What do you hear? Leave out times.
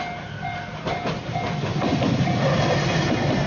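JR Kyushu 817 series two-car electric train passing over a level crossing, its wheels clicking over the rail joints.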